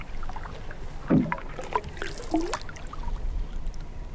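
Canoe paddle strokes in calm water: a couple of dips and pulls of the paddle, with water splashing and dripping off the blade.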